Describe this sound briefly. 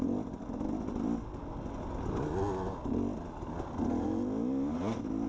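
Off-road dirt bike engine revving up and down several times as the throttle is worked, with rattles and knocks from the bike over rough ground.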